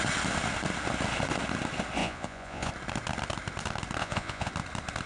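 Consumer ground-fountain fireworks spraying sparks: a steady hiss that turns into dense, rapid crackling from about halfway through.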